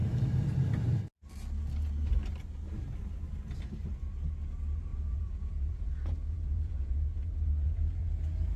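1975 Pontiac Grand LeMans cruising, heard from inside the cabin as a steady low engine and road rumble. The sound drops out for an instant nearly one and a half seconds in, then carries on lower and more even.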